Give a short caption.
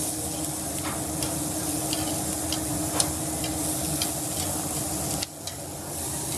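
Steaks and green chili peppers sizzling steadily on a hot grill grate. A few sharp clicks of metal tongs handling the meat come through, and a steady low hum runs underneath.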